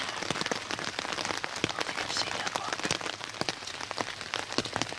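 Steady rain, with many separate drops ticking sharply on a surface.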